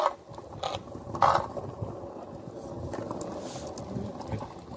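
Kick scooter rolling over pavement, its wheels and deck giving a steady rough rattle, with a few louder clatters in the first two seconds.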